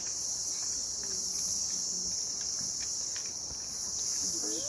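Steady, high-pitched insect chorus, an even shrill buzz that does not let up, with a few faint clicks.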